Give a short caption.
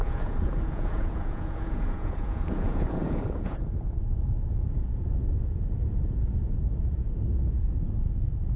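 Jeep Cherokee Trailhawk driving over a rough, rocky dirt road: a steady low rumble of engine and tyres.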